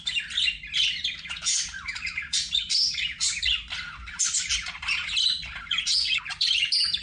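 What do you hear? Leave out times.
Budgerigars chattering without a break, a dense warble of overlapping chirps with many sharp squawks.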